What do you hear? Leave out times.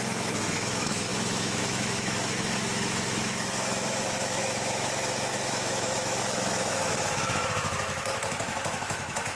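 A Lifan 6.5 hp single-cylinder four-stroke engine running steadily, running well.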